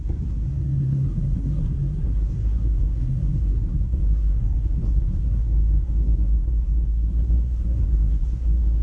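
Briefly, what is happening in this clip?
Toyota Tacoma pickup truck driving slowly over a rough dirt and gravel trail.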